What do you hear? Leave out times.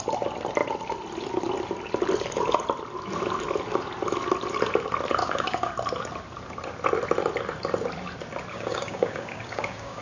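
A boiled home remedy being strained: liquid pours in a thin stream from a steel pan through a plastic strainer into a plastic jug, splashing and trickling.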